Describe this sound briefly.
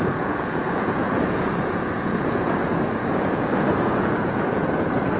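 Wind rushing over the microphone on a motorcycle cruising at about 50–60 km/h, with the engine and tyre noise blended into a steady rumble underneath.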